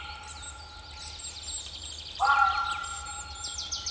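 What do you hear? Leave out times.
Forest birds calling.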